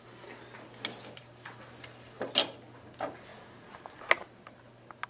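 Light clicks and taps of the small plastic rotor head and blades being handled and set down on a wooden desk: a few scattered knocks, then a quick run of small ticks near the end.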